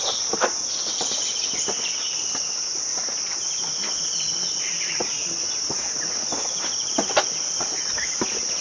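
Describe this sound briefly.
A steady, high-pitched drone of insects in tropical forest.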